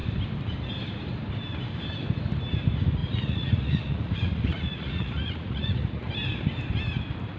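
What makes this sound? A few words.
bird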